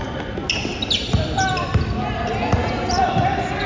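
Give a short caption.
A basketball bouncing on a wooden court floor during play, under voices of players and spectators calling out, in a large echoing hall.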